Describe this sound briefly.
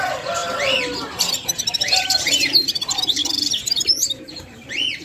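Red-fronted serin singing: a run of quick, high, arching chirps and fast twittering trills.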